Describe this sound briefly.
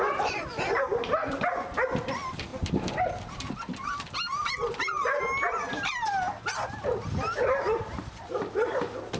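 A litter of three-week-old Catahoula leopard dog puppies crying, a dense chorus of many short, high cries overlapping without a break.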